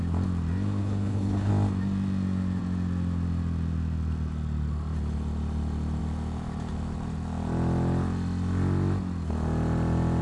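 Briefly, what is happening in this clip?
Benelli TNT 125's single-cylinder four-stroke engine running at a steady cruise.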